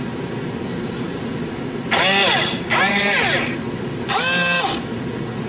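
Small legged toy robot's servo motors whirring in three short bursts, each whine rising and then falling in pitch as the legs move.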